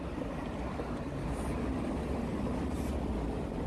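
Steady low rumbling noise with a light hiss above it, growing a little louder about a second in.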